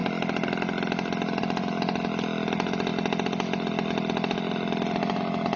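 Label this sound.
chainsaw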